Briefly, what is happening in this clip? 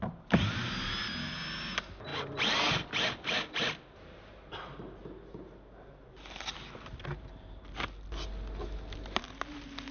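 DeWalt 14.4 V cordless drill working the screws of a wooden shipping crate.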